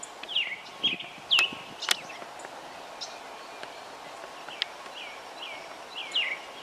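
Outdoor birds chirping: repeated short notes that slide down in pitch, coming in quick runs, with two sharp clicks a little over a second in.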